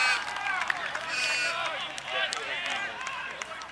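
Indistinct shouting and calling of several voices across an open playing field, with no words clear, loudest at the start and easing off slightly after about half a second.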